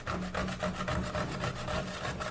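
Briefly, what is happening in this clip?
An English cucumber being grated on a stainless steel box grater into a glass bowl.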